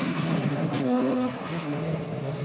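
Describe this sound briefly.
1973 Valiant Charger E48 Six Pack's 265 Hemi straight-six on triple Weber carburettors, running hard. The engine note climbs and drops in pitch several times as the car accelerates and slows past on the road.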